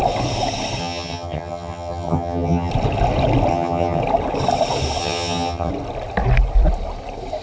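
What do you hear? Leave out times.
Scuba diver breathing underwater through a regulator.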